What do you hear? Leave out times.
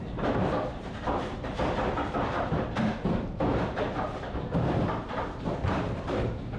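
Busy commercial kitchen clatter: frequent knocks, bangs and door or cupboard slams over a steady din.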